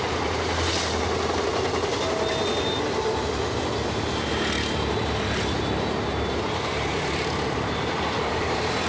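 Passenger train running past on the track, a steady rumble and rush of noise, with a few brief faint rises in the hiss.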